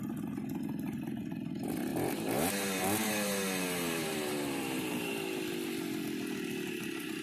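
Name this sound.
motorcycle engine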